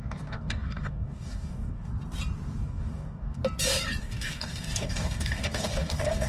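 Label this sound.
pouring water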